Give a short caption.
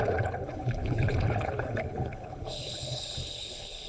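Scuba diver breathing through a regulator, heard underwater: each breath is a short hiss on the inhale.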